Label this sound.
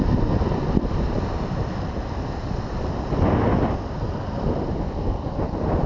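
wind noise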